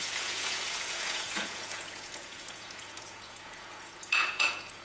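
Food sizzling in a frying pan on the stove, the hiss dying down over the first few seconds. Near the end come two sharp clinks about a third of a second apart.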